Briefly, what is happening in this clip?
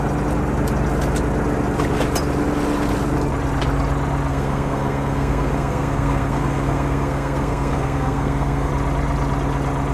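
Fishing boat's engine and line-hauling gear running with a steady drone.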